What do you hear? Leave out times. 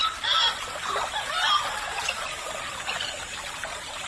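Steady trickle of running water.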